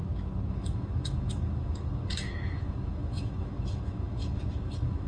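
Light scattered clicks and ticks of a small screwdriver driving screws into the handle of a Benchmade Mini-Bugout folding knife, with one sharper metallic click about two and a half seconds in, over a low steady hum.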